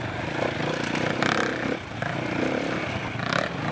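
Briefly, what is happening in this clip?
SWM 300 enduro motorcycle's single-cylinder four-stroke engine running under changing throttle, its pitch rising and falling as it rides a rough dirt track, with frequent short knocks.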